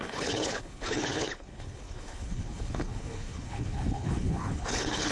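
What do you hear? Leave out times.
Electric gel blasters firing in full-auto bursts.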